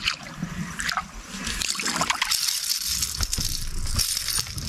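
A hooked bass thrashing and splashing at the water's surface while being played toward the boat, in irregular bursts of splashing that grow busier about one and a half seconds in.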